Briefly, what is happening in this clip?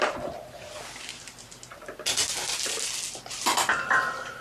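Cat toys rattling and clinking as kittens bat them about: irregular light plastic clicks of balls in a ball-track toy, with short bell-like jingles.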